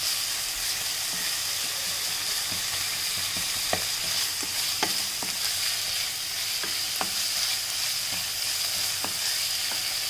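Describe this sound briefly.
Sliced green capsicum sizzling as it stir-fries in a nonstick pan, a steady frying hiss, with a wooden spatula scraping and tapping against the pan now and then. One louder knock comes late on.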